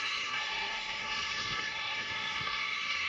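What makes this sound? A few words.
siren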